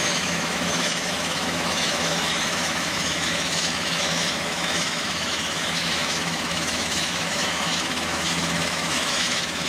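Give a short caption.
A Super Puma-family twin-turbine helicopter running on the ground with its rotors turning. A steady, loud rush of turbine and rotor noise with a high whine over it, holding even throughout.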